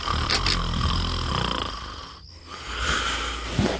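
A man snoring: one long rasping breath, a brief pause about two and a half seconds in, then another.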